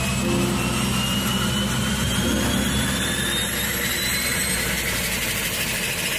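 Cessna Grand Caravan's PT6A turboprop engine starting: a steady turbine whine rises gradually in pitch as the engine spools up, over a low engine rumble.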